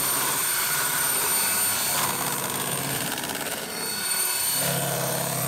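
Electric stand mixer running, its twin beaters whipping eggs, sugar and SP emulsifier into a pale foam for brownie batter. The steady motor hum dips briefly about three and a half seconds in, then comes back stronger.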